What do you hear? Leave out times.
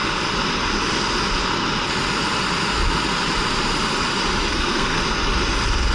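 Steady rushing noise, even throughout, with no distinct events.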